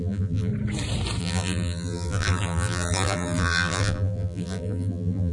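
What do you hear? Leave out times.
A person eating a burger with dentures, with soft chewing and mouth sounds.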